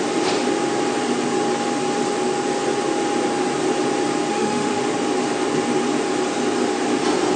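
A machine running at constant speed: a steady hum and whir with one constant whine on top.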